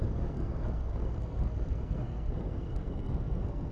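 Royal Enfield Interceptor 650 parallel-twin engine running steadily at cruising speed, heard from the rider's seat, with wind and road noise over it.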